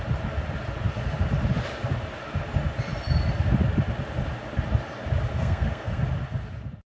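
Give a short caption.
A loud, steady low rumble of background noise, uneven in the lowest range, with a fainter hiss above it.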